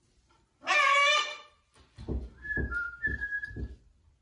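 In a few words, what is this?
macaw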